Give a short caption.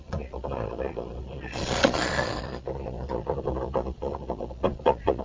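Felt-tip marker scratching faintly on paper in short, irregular strokes as a pencil drawing is outlined.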